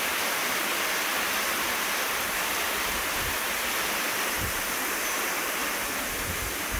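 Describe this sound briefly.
Heavy monsoon rain pouring steadily onto dense foliage, an even rushing hiss.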